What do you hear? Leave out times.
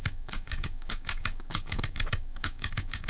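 Miniature toggle switches flipped by hand in quick succession.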